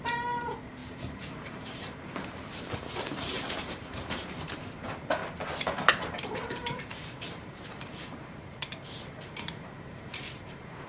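A cat meowing, one short meow about half a second in and a fainter one about six and a half seconds in. Between them come crackles and clicks from a clear plastic food tray being handled.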